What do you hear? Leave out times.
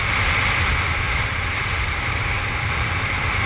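Wind rushing over a camera microphone under an open parachute canopy in flight: a steady, rumbling noise that swells and eases slowly.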